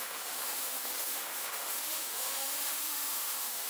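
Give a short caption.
DJI Mavic 2 Pro drone's propellers whining in flight, heard close up from a camera mounted on the drone.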